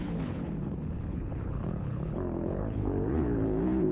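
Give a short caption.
Yamaha YZ250F four-stroke single-cylinder motocross bike ridden hard on track, its engine note climbing and dropping again and again as the rider opens and closes the throttle and shifts gears.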